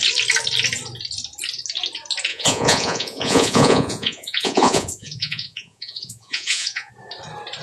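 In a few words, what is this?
deep frying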